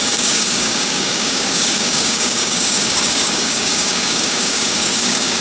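Steady, even machinery noise of HVAC equipment running while the economizer damper actuator slowly drives open. The actuator motor itself does not stand out.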